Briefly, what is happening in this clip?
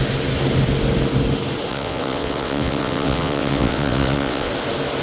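An engine running steadily with a low hum, under a loud, even rushing noise.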